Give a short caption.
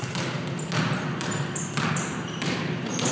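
Basketball being dribbled on a hardwood gym floor.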